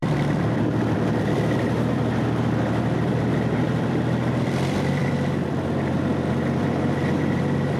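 Engine of an armoured military vehicle running steadily under way, heard from on top of its hull; the engine note shifts slightly about four and a half seconds in.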